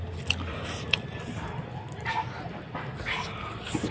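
Mouth sounds of chewing food while fingers work rice on a wooden plate. Two short, sharp, high squeaks come about half a second and a second in.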